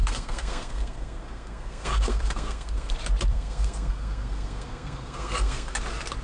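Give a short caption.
Kitchen knife slicing tomatoes on a wooden cutting board.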